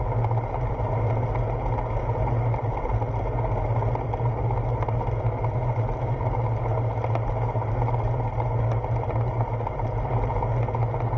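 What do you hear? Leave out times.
Steady, loud wind and road rumble on a handlebar-mounted camera as a bicycle rolls along a concrete path.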